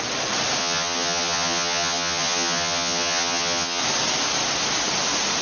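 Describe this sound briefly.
Heavy rain pouring down steadily, an even hiss of a downpour on the street and ground.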